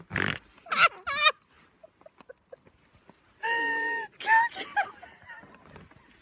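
Women shrieking and laughing as they struggle out of a shared hammock: a short cry, then wavering squeals, and a long held squeal about three and a half seconds in, with faint rustling of jackets and hammock fabric between.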